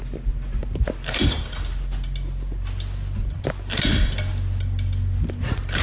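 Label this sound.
ceiling fan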